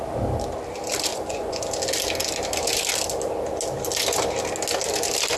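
Plastic piping bag crinkling and crackling as it is squeezed, in quick irregular crackles starting about half a second in.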